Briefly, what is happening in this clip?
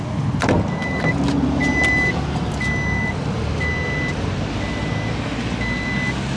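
A sharp click.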